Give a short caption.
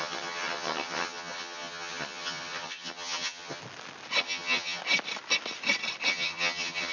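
Rain pattering on a tent tarp.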